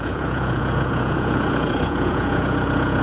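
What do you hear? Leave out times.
2005 John Deere 410G backhoe's four-cylinder turbo diesel engine running steadily at idle, with a few light clicks.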